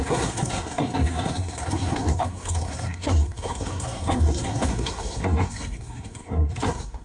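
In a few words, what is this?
water filling jug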